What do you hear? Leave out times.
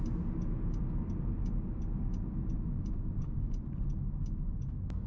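Honda Civic 1.8 i-VTEC four-cylinder car on the move: a steady low rumble of engine and road noise.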